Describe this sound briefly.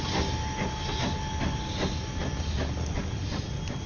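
N-scale model train rolling past.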